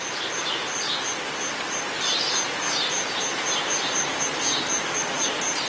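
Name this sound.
birds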